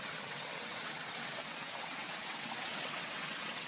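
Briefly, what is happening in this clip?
Rocky mountain stream rushing and splashing over rocks and small cascades, a steady rush of water.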